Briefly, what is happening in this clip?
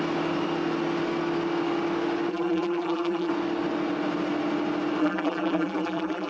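Metre-gauge diesel locomotive's engine running steadily while hauling, heard from the cab, with a constant humming drone.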